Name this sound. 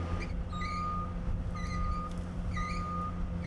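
excavator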